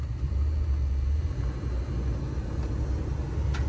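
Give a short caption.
Steady low rumble of a GMC motorhome under way, heard from inside the cab: engine and road noise.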